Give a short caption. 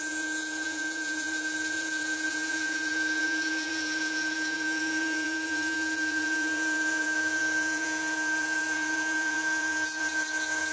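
High-speed rotary handpiece spinning a small burr, running with a steady high whine over a lower hum as the burr cuts away the background around hand engraving on a Glock 26 barrel.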